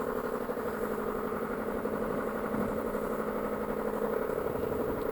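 A steady mechanical hum with a fast flutter: a motor or engine running, starting suddenly.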